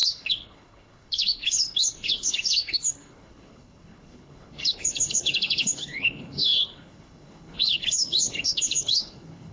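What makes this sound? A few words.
finch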